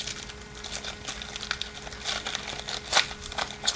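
Foil trading-card pack wrapper and baseball cards being handled: a run of crinkling and small crackles, with two sharper crackles about three seconds in and near the end.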